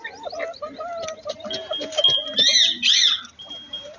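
Animal calls: a long wavering call for the first two seconds or so, then a few loud, sharp high calls that rise and fall, about two and a half seconds in.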